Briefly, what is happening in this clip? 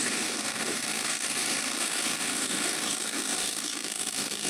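North American TP-51C Mustang's V-12 Merlin engine running at low taxi power, with the propeller turning as the aircraft taxis past.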